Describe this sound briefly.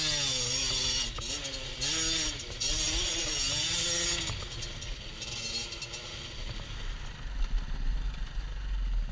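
Small two-stroke 50cc enduro motorcycle engine (Beta RR 50 Factory) revving up and down repeatedly while riding.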